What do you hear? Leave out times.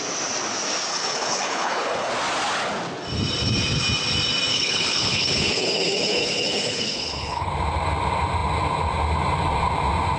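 Sukhoi Su-33 twin-engined jet fighter running: a steady jet roar with a high turbine whine.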